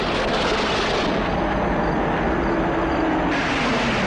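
Car engine and tyre noise from a small hatchback driving toward the listener, loud and steady, with a tone that falls in pitch in the second half.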